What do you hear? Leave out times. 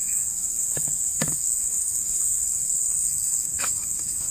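A steady high-pitched drone of insects, with a few light clicks and taps scattered through it as a fork scrapes noodles from a plastic bowl.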